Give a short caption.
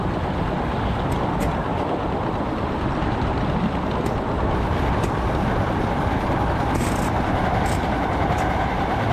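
Ride-on scale live-steam 2-6-0 locomotive working upgrade: a steady rush of running noise from its exhaust and wheels on the rails, with scattered sharp clicks.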